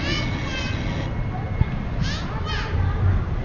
Feuerskulptur im Marzili
Jetzt Kunst No.3, Kunstinterventionen im Marzilibad, Feuerskulptur von Paul Wiedmer, ab und zu macht sich eine Flamme bemerkbar, ein Feuer das sich ins rechte Licht rückt und dem Herbst die Wärme zeigt.
Bern, Schweiz, 16 October 2011, ~15:00